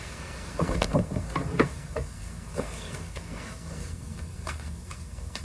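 Handling noises: a cluster of knocks and rustles about half a second in, then scattered light clicks.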